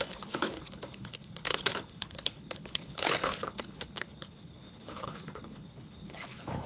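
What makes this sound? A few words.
plastic wrapper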